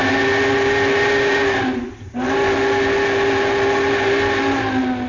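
Union Pacific Big Boy steam locomotive's chime whistle blown twice: a blast of about two seconds, then a longer one of about three seconds whose chord sags slightly in pitch at the end. A hiss runs underneath, and the sound is played back from a vinyl record.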